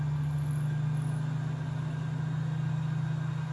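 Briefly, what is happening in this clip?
Sherline miniature lathe's motor switched on, spinning up quickly to a steady hum with a faint high whine, while the eyelet hole in a cello bow frog is drilled out.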